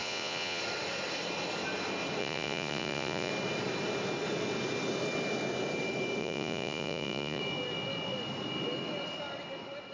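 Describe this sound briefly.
Lockheed Martin F-22 Raptor's twin Pratt & Whitney F119 turbofan engines running at taxi power: a loud, steady jet roar with high-pitched whine tones.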